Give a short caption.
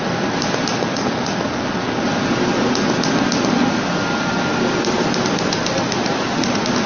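Sharp, light clicks in irregular clusters of a few at a time, with short pauses between groups: small mechanical switching clicks from a homemade antenna rotor controller test setup.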